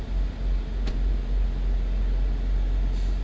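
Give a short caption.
Semi truck's diesel engine idling, heard from inside the cab: a steady low rumble.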